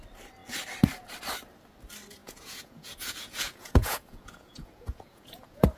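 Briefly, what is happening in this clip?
Scattered small knocks and clicks with soft rustling, the sound of things being handled at close range.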